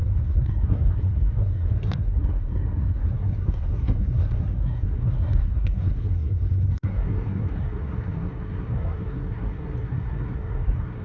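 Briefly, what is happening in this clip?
Car driving, heard inside the cabin: a steady low rumble of road noise on a gravel lane, with a few sharp ticks.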